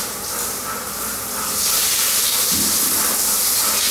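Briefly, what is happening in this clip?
Water spraying from a handheld shower head, a steady hiss that swells and fades as the spray is moved while the water warms up. A few faint knocks.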